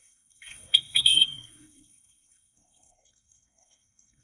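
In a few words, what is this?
bulbul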